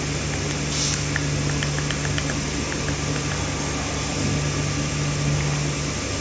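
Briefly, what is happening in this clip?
Steady electric fan hum with a low tone in it, like a projector's or air conditioner's cooling fan running, with a few faint clicks now and then.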